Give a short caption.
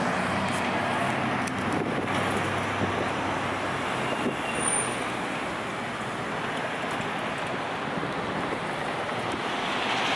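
Road traffic driving past.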